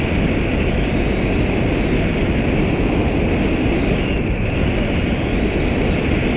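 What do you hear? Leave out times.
Loud, steady wind rushing over an action camera's microphone in flight under a tandem paraglider.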